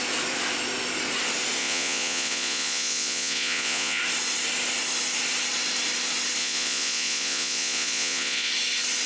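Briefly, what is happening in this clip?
Die-casting machine running with a steady hum under constant mechanical noise.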